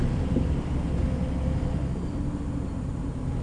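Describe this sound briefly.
MAN NG 313 articulated bus's diesel engine and ZF gearbox running.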